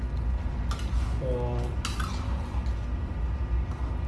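A metal spatula clinking against a wok twice, about a second apart, as a thick coconut-milk stew is stirred, over a low steady hum.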